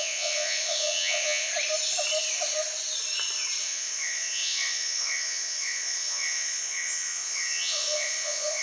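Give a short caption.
Several birds calling over a steady high-pitched insect drone.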